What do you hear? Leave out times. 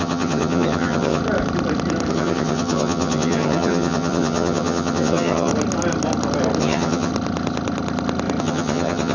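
Radial shockwave therapy handpiece firing pulses into the hamstring origin at the sit bone: a rapid, even train of sharp clicks over a steady machine hum, set to a pressure of about 1.5 to 2.5 bar and just turned up.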